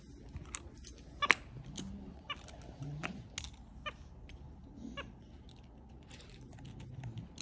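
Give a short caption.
Silicone pop-it fidget toys being pressed and pulled by a capuchin monkey, making sharp, irregular pops and clicks, with a few soft animal sounds between them.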